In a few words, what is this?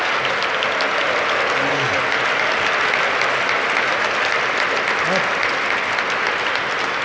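crowd applause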